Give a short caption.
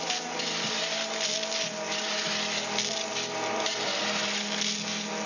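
Gravel being shoveled and spread in a trench, the shovel scraping and rock rattling in an irregular run of rough, gritty strokes.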